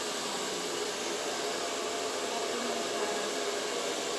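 Handheld hair dryer blowing on hair: a steady rush of air with a constant hum beneath it.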